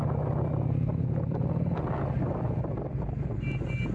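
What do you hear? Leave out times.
Motorcycle engine running steadily as the bike is ridden away and out onto the road, recorded from on the bike, with rough wind noise over the microphone.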